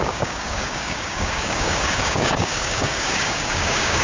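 Steady wind rushing over the microphone, growing slowly louder, with a few sharp knocks; the loudest knock comes about two and a half seconds in.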